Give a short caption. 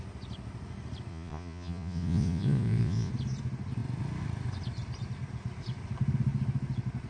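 Motorcycle and car engines running close by as vehicles pass on the road.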